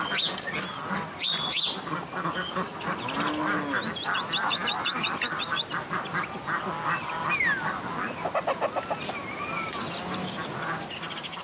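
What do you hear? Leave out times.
Wild birds calling.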